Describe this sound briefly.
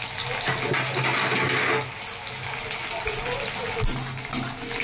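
Sliced onions and mustard seeds sizzling in hot oil in a kadai: a steady frying hiss with scattered pops and clicks.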